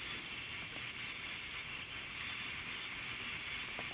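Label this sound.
cricket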